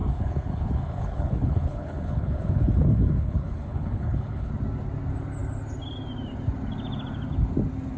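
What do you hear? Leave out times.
Small Mariner outboard motor running steadily, driving a loaded dinghy away across the water, with a low rumble throughout.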